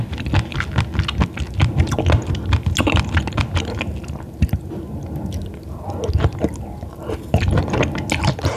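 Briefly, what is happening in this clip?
Close-miked chewing of raw baby squid (horaegi) sashimi: rapid, dense mouth clicks and smacks as the firm raw flesh is chewed.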